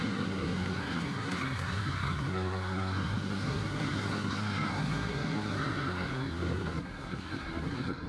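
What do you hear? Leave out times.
Cessna 150's four-cylinder Continental O-200 engine and propeller running on the ground. It idles steadily.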